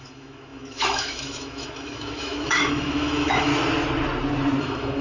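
A few sharp metal clinks of kitchen utensils and pots, about a second in, near three seconds and again half a second later. Behind them is a low steady hum and a rushing noise that builds from about a second in.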